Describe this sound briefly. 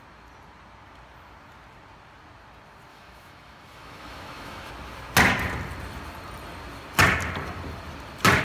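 Eight loud, sharp blows at uneven intervals, each ringing on briefly: a long-handled tool striking the painted wall panels.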